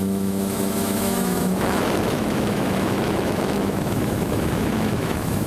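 DJI Phantom quadcopter's motors and propellers buzzing, picked up close by the camera mounted on the drone itself. A steady hum at first; about one and a half seconds in it turns rougher and less even.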